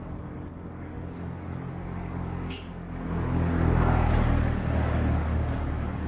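A motor vehicle's engine running on the street. It grows louder a little past halfway as the vehicle passes close by, then eases off.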